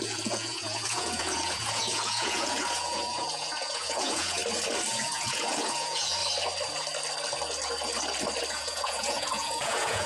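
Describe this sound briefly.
Tap water running and splashing into a basin in a stainless-steel sink while hands swish and rinse bunches of water spinach and spinach leaves.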